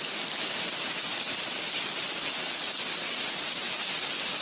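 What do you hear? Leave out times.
Heavy rain pouring steadily onto a wet asphalt parking lot: a dense, even hiss with no let-up.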